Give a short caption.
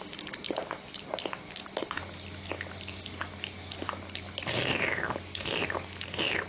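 Close-miked ASMR mouth sounds: rapid, irregular wet clicks and smacks.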